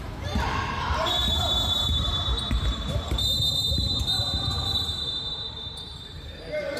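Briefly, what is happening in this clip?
Basketball bouncing on a wooden gym floor during a youth game, with voices calling out in the echoing hall.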